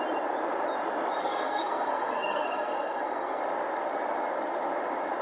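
Steady, loud rushing drone of an airliner's engines and airflow, heard from inside the passenger cabin on the descent to land.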